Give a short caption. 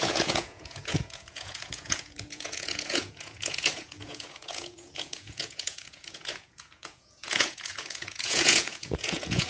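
Plastic snack wrapper crinkling and rustling as it is handled, in repeated bursts.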